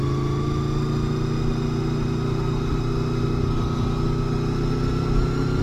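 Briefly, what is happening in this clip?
Sport motorcycle engine running hard while the bike accelerates, its pitch climbing steadily.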